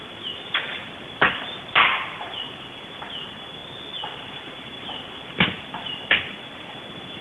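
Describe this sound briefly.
A blade chopping at bamboo.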